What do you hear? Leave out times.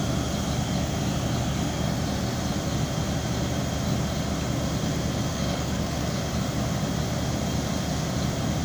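Borehole drilling rig running steadily, with compressed air blowing water and spray up out of the borehole around the drill pipe. The engine and air rush together make one even, continuous noise with a thin high whine over it.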